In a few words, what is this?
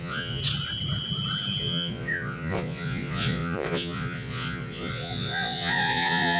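rooster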